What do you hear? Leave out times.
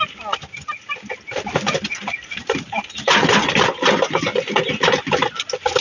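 Chickens feeding at a plastic grain feeder: faint soft clucks over many quick pecking taps on the grain tray.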